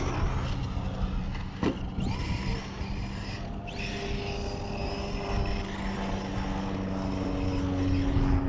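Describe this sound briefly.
A steady motor drone with a low rumbling haze under it.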